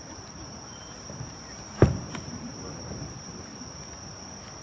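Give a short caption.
Distant aerial firework shells bursting: about eight sharp booms, some in quick pairs, each with an echoing tail. A steady high drone of insects runs underneath.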